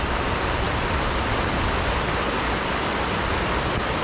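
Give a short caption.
Steady rush of a mountain river's flowing water.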